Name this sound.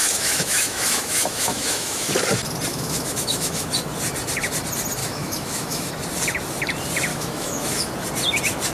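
wood scraping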